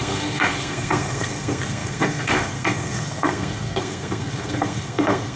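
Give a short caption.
A spatula stirring and scraping an onion masala in a non-stick kadai over a steady sizzle of frying.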